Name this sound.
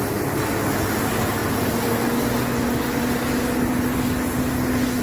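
tractor engine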